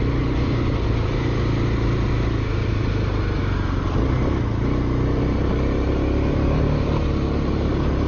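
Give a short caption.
A motor vehicle's engine running while under way.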